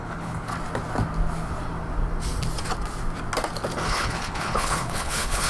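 Trading-card boxes and card packaging being handled: scattered clicks and taps, with stretches of rustling about halfway through and near the end.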